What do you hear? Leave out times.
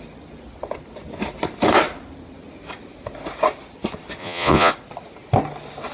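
Cardboard shipping box being handled, with irregular sharp knocks and clicks and bursts of scraping as its taped seams are cut open.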